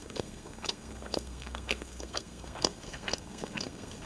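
A person chewing a mouthful of pan-fried pelmeni dumplings, with short, sharp mouth clicks and crunches coming irregularly, about three or four a second.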